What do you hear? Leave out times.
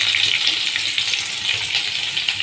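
Chopped onions and tomatoes hitting hot oil in a kadai and sizzling, a steady hiss with fine crackles that starts suddenly as they land.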